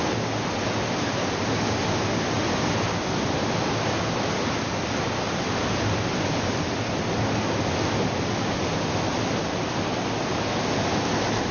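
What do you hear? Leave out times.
Ocean surf breaking and washing up over a rocky sand beach: a loud, steady rush of waves.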